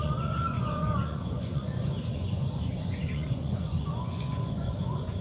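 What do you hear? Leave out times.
Steady high-pitched insect drone in swamp forest, over a low rumble.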